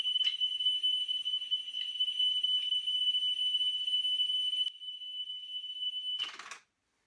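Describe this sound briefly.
A 3 kHz test tone plays back from cassette through a Pioneer CT-W205R deck while the head azimuth is adjusted for the brightest, highest-pitched tone. The tone wavers in level with a few faint clicks.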